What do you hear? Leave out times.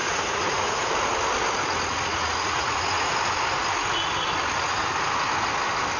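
Steady city street traffic noise, an even hiss with little low rumble, as buses and cars pass.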